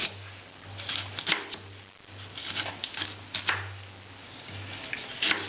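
Kitchen knife slicing through a ripe pear and knocking on a plastic cutting board: short, crisp cutting strokes at an uneven pace, several in quick succession near the start and middle.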